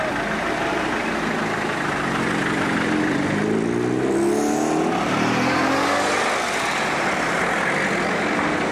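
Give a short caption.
Loud street traffic noise.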